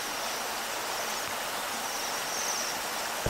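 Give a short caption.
Bohemian waxwings giving high, thin ringing trills that come and go.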